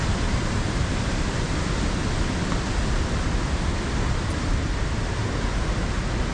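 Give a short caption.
Steady rush of mountain river whitewater.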